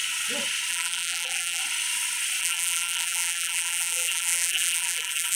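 A steady, loud high hiss with nothing low beneath it, and a few faint short sounds lower down.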